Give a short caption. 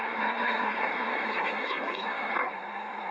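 CB radio receiver on channel 28 hissing with steady band static between transmissions, the narrow, muffled hiss of an AM receiver.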